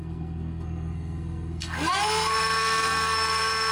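Hart compact router switched on with a click about two seconds in, its motor spinning up in a rising whine to a steady high pitch, running unloaded with no cut. Near the end it is switched off and the whine falls as the motor winds down.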